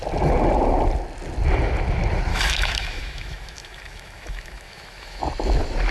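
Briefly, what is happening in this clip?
Whitewater rushing and splashing around a surfboard-mounted action camera, with a heavy low rumble of wind and water on the microphone.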